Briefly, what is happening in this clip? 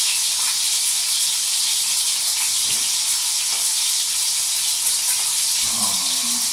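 Brisket sizzling in a frying pan, a steady hiss, with a few faint knocks from kitchen utensils scattered through it.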